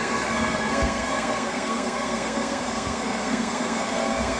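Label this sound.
appliance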